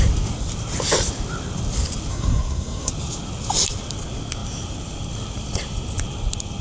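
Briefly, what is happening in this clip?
Pet spaniels giving a few short barks and whines.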